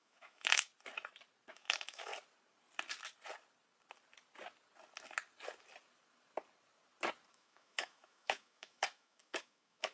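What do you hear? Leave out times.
Fluffy slime being poked, pressed and stretched by fingers, giving irregular sticky crackles and small pops as air pockets burst.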